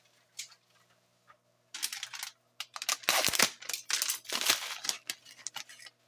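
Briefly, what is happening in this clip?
Packaged rice and its seasoning being poured from paper packaging into a pot of water.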